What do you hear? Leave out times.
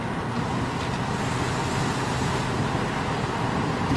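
Steady engine drone and road noise inside a moving car's cabin.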